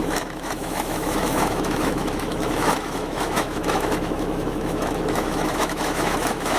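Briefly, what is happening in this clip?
Mini excavator's diesel engine running steadily, with crackling and scraping as a paper bag of cement is emptied into a wooden mixing bin.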